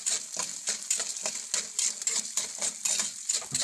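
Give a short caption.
Unpopped popcorn kernels stirred around a pan with a metal spatula: a steady, dense rattle of kernels clicking and scraping against the pan, with a hiss underneath. The kernels are still heating and have not begun to pop.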